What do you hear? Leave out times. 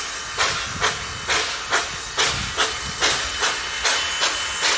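Exhaust beats of a two-foot gauge steam locomotive working, WW&F No. 9 lettered as Sandy River & Rangeley Lakes No. 6.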